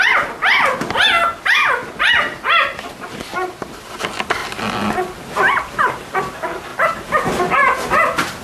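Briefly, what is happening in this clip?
A litter of two-week-old puppies whimpering and squealing.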